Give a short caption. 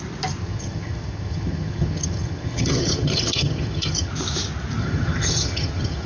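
Scattered light clicks and scrapes close to the microphone, handling noise against a faint low hum.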